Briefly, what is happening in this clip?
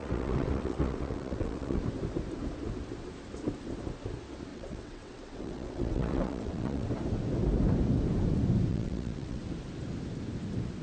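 Thunder rumbling again and again over steady rain. Several long, low rolls swell and fade.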